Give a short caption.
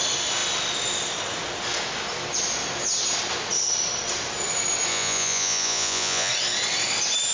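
Workshop noise: repeated high-pitched squeals and screeches that glide in pitch, over a steady hum.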